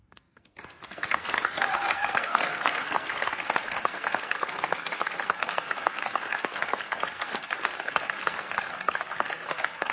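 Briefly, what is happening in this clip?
Concert audience applauding.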